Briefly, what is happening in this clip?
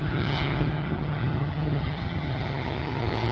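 Twin-engine jet airliner on landing approach with its gear down.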